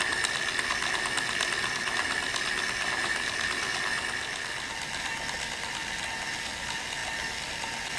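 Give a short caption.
Motor-driven hinge exerciser running steadily.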